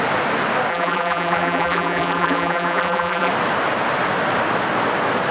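Flash-flood water rushing in a fast, churning torrent down a street: a loud, steady rush of turbulent water.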